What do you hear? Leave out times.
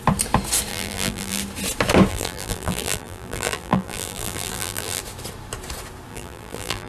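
Hands handling a paper craft tag trimmed with fibres.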